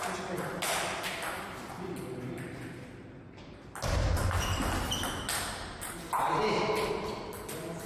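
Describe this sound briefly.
Table tennis rallies: a celluloid-type ball clicking back and forth off rubber paddles and the table top in quick, irregular runs of sharp taps. Men's voices are heard between points.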